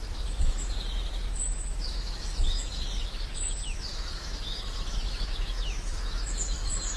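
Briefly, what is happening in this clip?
Many thin, high bird chirps and trills keep going over a steady low rumble.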